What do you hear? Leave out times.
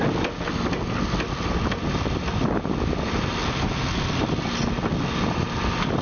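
John Deere 690B excavator's turbo diesel engine running steadily while the boom lifts the bucket and the machine swings, with steady tones that strengthen and fade as the hydraulics work.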